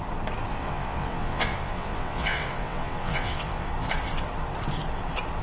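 Kitchen knife slicing young winged beans on a bamboo cutting board: a crisp cut through the pod, then a light tap of the blade on the wood, about one cut a second. The loudest cut comes about halfway through.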